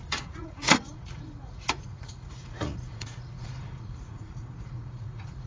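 A few sharp clicks and taps of hands working at a ribbed metal panel, the loudest about half a second in, over a steady low hum.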